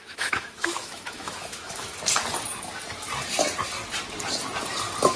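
A group of dogs moving about and making small, quiet dog sounds: scattered short noises, with no loud bark.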